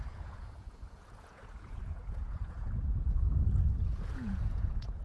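Wind buffeting the microphone outdoors: a low rumbling rush that gets louder in the second half.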